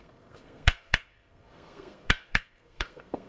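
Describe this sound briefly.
Hand tools at work.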